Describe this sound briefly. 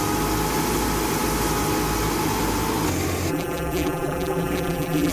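Massey Ferguson 385's four-cylinder diesel engine running steadily under load, driving a wheat thresher through the PTO: a continuous heavy drone of engine and threshing machinery, with a thin steady whine above it in parts. The sound changes abruptly several times as the view jumps between shots.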